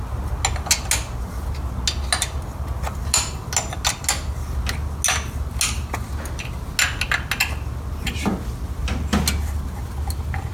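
Hand wrench clicking and clinking against metal while the thermostat housing bolts on a small-block Chevy 350 are tightened down: sharp, irregularly spaced clicks, thinning out near the end, over a low steady hum.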